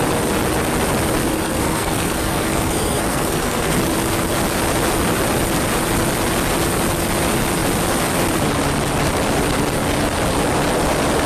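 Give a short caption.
Motorcycle engine accelerating hard through the gears, with wind rushing over the microphone.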